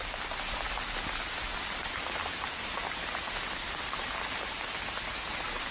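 Light rain falling on open water: a steady soft hiss with many small drops ticking at random.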